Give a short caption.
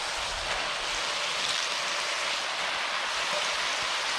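Chicken hearts and chopped vegetables sizzling steadily in a skillet over a charcoal grill.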